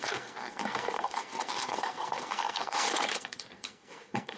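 A small cardboard blind box being opened and a foil blind bag pulled out of it: quick clicks, rustling and foil crinkling, busy for the first three seconds or so, then quieter with a single tap near the end.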